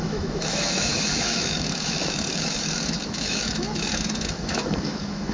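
Bicycle freewheel hub ticking rapidly as the bike coasts, over a steady low rumble.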